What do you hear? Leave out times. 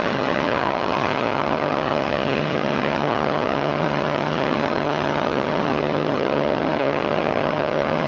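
De Havilland Canada DHC-6 Twin Otter floatplane's twin turboprop engines on its takeoff run across the water: a steady propeller drone with a stack of tones, with a few slow rises and falls in pitch.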